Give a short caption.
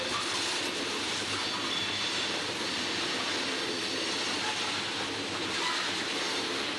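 CSX coal hopper cars rolling past close by on curved track: a steady rumble and rattle of steel wheels on rail, with faint high wheel squeal coming and going.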